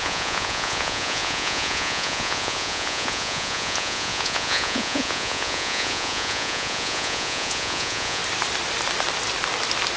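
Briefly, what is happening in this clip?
Steady rain falling on the ground and the trailer, with occasional faint ticks of drops.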